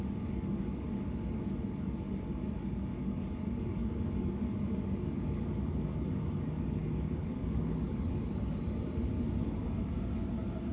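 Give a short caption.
Airliner jet engines running at low taxi power, heard from inside the passenger cabin as a steady low drone with a few faint whining tones.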